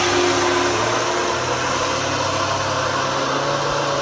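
Remote-control fishing boat's 24-volt electric motor running steadily at cruise, a steady hum under a hiss. Its pitch steps up slightly about one and a half seconds in.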